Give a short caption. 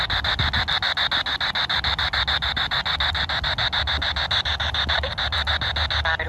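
P-SB7T Spirit Box sweeping through the FM radio band: a continuous rush of radio static, chopped into rapid bursts as it steps from station to station.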